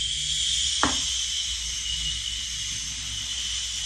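Baking soda fizzing steadily as red-coloured vinegar is poured onto it, a high hiss of the acid-base reaction bubbling; a light tap about a second in.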